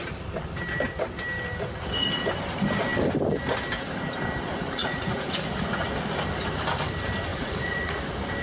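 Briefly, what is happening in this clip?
Demolition excavators working on brick rubble.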